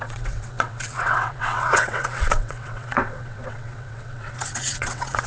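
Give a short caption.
Trading cards and their packaging being handled: light scraping and rustling with a few sharp clicks, over a steady low hum.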